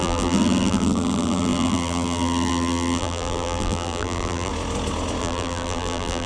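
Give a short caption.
Husqvarna TE 300 two-stroke enduro motorcycle engine running at low revs.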